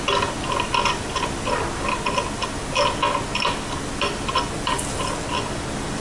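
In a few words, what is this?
ratchet wrench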